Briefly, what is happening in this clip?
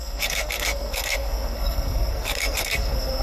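A Class 66 diesel-electric freight locomotive approaching, its engine rumble and rail noise growing steadily louder.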